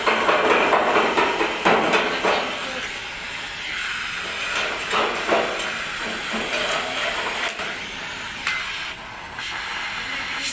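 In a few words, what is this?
torch and scraper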